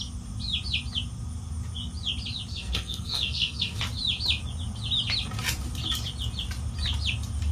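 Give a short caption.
Young chicks, a couple of weeks old, peeping continuously in short, high, rapid cheeps. Scattered sharp taps come through over a low steady hum.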